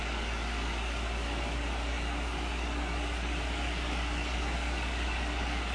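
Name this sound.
backhoe loader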